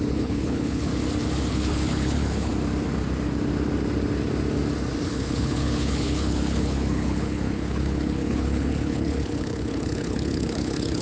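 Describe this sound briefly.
ATV engines running steadily as the quad bikes wade through a shallow river, with water rushing and splashing around the wheels.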